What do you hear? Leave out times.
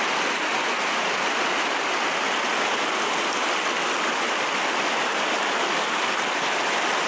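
Fast-flowing mountain stream rushing over rocks, a loud, steady noise of running water, heard from right in the current.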